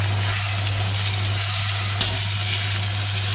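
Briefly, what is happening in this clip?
Beef chunks and chopped onions sizzling in hot oil in a cast-iron wok, turned with a metal spatula. A steady low hum lies underneath.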